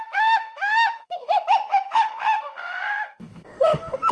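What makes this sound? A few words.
animal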